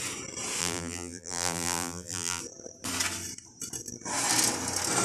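Metal bread loaf tins sliding and scraping over the oven's wire rack as they are pulled out, in several separate strokes, with cloth rubbing against the metal.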